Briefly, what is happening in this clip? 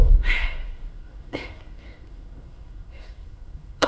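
Several thumps and knocks with rustling between them.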